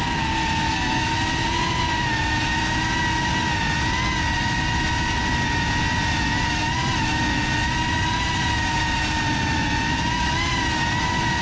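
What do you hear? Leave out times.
FPV quadcopter's electric motors and propellers whining steadily in low, fast flight, heard from the onboard camera, with small wobbles in pitch as the throttle changes, over a rush of prop wash and wind.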